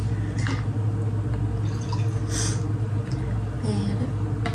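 A drink being poured from a plastic bottle into a glass, with a few small clicks of bottle and glass handling, over a steady low hum.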